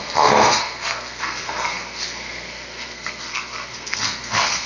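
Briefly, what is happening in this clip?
Two dogs play-fighting: low growls and small vocal sounds over scuffling.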